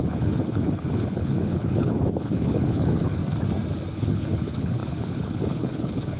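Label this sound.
wind noise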